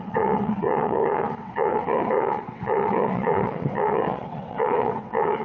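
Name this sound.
dog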